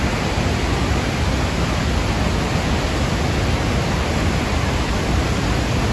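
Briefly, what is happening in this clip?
Loud, steady rushing of a large waterfall and its river current: an even, unbroken wash of falling water.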